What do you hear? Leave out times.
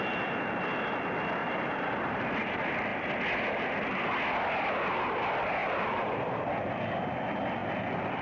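Jet fighter engines running loud and steady, with a high turbine whine.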